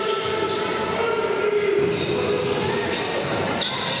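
Live basketball game sound in a sports hall: a basketball bouncing on the court, with players' and spectators' voices, echoing.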